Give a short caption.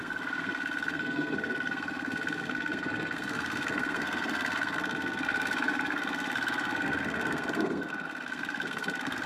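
Kubota ZT155 single-cylinder diesel engine of a two-wheel walking tractor running steadily under load as it pulls a trailer through mud.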